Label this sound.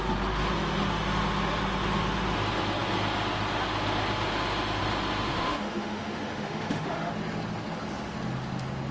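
vehicle engine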